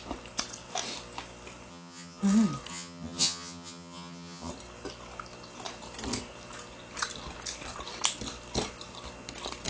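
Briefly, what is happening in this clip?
Close-miked eating: chewing, biting and wet mouth sounds with scattered sharp clicks and crunches.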